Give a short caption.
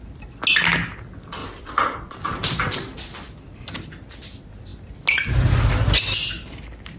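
A masked lovebird nibbling and tugging at fresh grass blades held out by hand.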